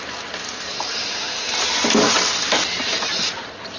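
Wire whisk stirring thick cake batter in a bowl as milk is worked in: a wet, scraping stir with a few faint knocks, quietening near the end.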